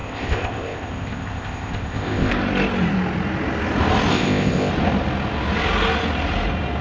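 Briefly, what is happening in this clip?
Motor vehicle engine noise.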